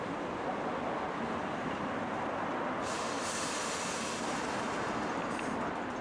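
A Class 455 electric multiple unit pulling slowly into the platform, its wheels rumbling steadily on the rails, with a hiss from about two and a half seconds in that lasts a few seconds.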